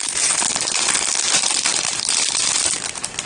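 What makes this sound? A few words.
plastic bag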